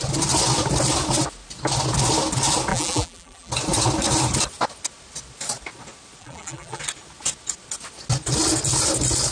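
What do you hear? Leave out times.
A hand metal saw cuts through the metal housing of an encoder clamped in a vise.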